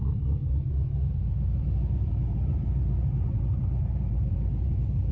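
Car engine with an aggressive aftermarket camshaft, idling with a loud, choppy, uneven rumble: the lopey idle of a cammed engine.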